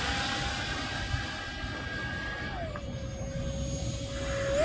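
QX 50 mm electric ducted fan of a small RC jet whining faintly in flight. The whine steps down in pitch about halfway through as the fan slows, then climbs back up near the end.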